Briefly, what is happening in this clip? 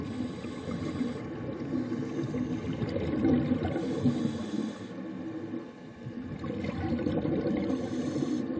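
Scuba divers breathing through their regulators underwater.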